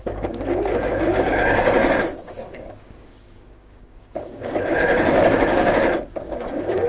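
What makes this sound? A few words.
sewing machine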